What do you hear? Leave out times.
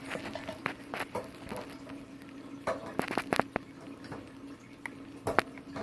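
Irregular light taps, clicks and scrabbling of a baby wood mouse moving on clear plastic inside a hamster enclosure, with a few sharper knocks of the plastic, over a faint steady hum.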